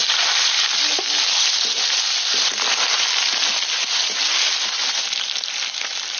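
Small fish frying in hot oil in an iron kadai: a dense, steady sizzling hiss with frequent small crackles and pops, as a wire skimmer turns the fish.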